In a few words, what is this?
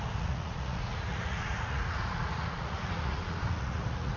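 wind and traffic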